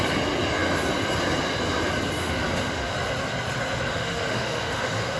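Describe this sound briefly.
Freight train of flat wagons loaded with steel coils rolling past close by.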